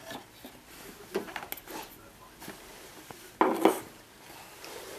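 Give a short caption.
Stainless steel food bowls clinking and knocking in a wooden rack as puppies eat from them.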